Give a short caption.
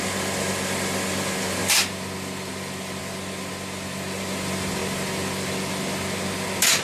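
Electro-hydraulic thruster drum brake on a winch being cycled open and closed.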